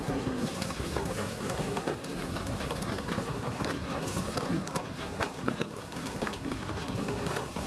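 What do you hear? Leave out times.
Herrenknecht tunnel boring machine's cutting wheel grinding through the rock just behind the portal wall: a steady rumbling with constant crackling as the shotcrete begins to crumble. The hiss of a water jet spraying the wall mixes in.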